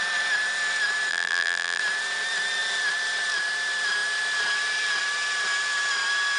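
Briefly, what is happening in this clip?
Makita 18V cordless portable bandsaw running and cutting through steel bar, a steady high motor whine that sags slightly in pitch under load.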